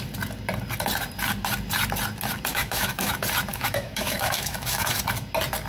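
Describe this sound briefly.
A utensil beating a raw egg, onion and spice mixture in a stainless steel bowl, with quick, continuous clinking and scraping against the bowl's sides.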